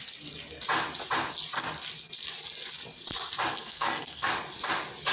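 Gram flour being mixed by hand with water into a thick batter in a steel bowl: repeated mixing strokes, about two a second, starting about half a second in, with one sharp tap on the bowl a little past the middle.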